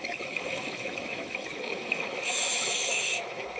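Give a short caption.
Scuba regulator breathing heard underwater.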